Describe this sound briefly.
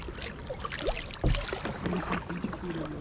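Water sloshing and splashing around kayaks, with scattered clicks.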